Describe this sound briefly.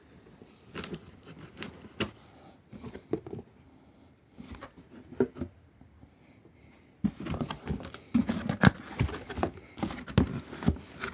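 Cardboard box being opened by hand: a utility knife scrapes and clicks as it slits the packing tape, with irregular knocks and scrapes.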